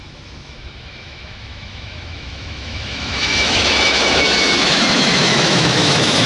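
Boeing 737-800 freighter's CFM56 jet engines at takeoff thrust as it lifts off and climbs past, the jet noise swelling sharply about three seconds in to a loud, steady rush. A high whine runs through it and slowly falls in pitch as the aircraft goes by.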